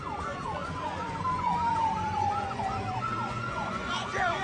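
Emergency vehicle sirens: one siren yelping in quick falling sweeps about three times a second, overlapping a second siren tone that slowly falls in pitch for about three seconds and then holds steady. A vehicle engine rumbles underneath.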